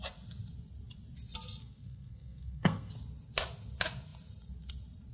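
Chicken pieces in a cream sauce simmering in a skillet, with several sharp clicks of a utensil against the pan as the pieces are turned over.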